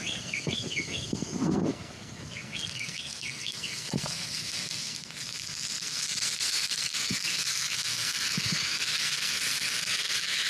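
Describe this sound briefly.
Water from a garden hose hissing and sizzling on torch-heated steel fidget-spinner ball bearings.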